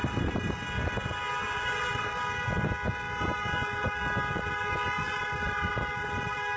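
A car horn held down in one long unbroken blast, starting a moment in, over the low rumble of a moving car with wind on the microphone.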